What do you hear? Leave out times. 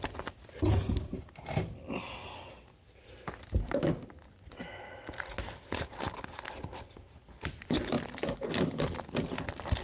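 Plastic shrink wrap being torn and peeled off a trading-card booster box, crinkling irregularly, with a few sharp knocks as the box is handled.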